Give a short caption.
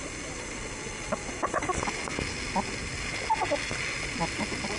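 Hens clucking softly in short runs of low calls as they crowd round to peck bread from a hand.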